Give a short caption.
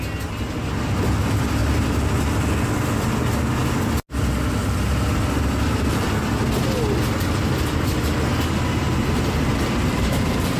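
Bus engine running and road noise heard from inside the moving bus's cabin, a steady low rumble.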